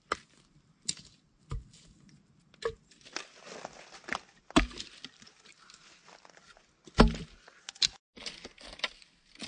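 Footsteps crunching over dry twigs and brash, with dead branches cracking and snapping as they are picked up and handled. A few snaps come with a dull thump, the loudest about seven seconds in.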